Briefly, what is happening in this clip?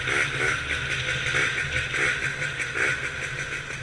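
Gilera Runner 172 two-stroke scooter engine running while riding at town speed.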